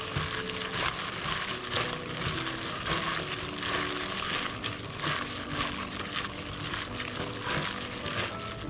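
Disposable plastic glove crinkling as a gloved hand tosses and squeezes sliced pickled cucumbers in seasoning in a glass bowl, a dense continuous rustle that stops near the end.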